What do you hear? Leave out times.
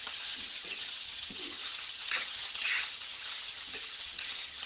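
Steel spatula stirring and scraping leafy greens with grated coconut in a hot wok.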